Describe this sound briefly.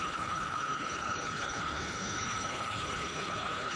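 Twin Pratt & Whitney JT12 turbojets of a Sabreliner 40 running at taxi power: a steady high jet whine over a rumble.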